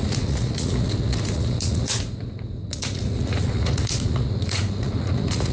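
Hands gripping and working a laptop in thin protective plastic film loose from its packaging tray: soft crinkling and rustling of the film with scattered light clicks, a few sharper ones about one and a half and four seconds in.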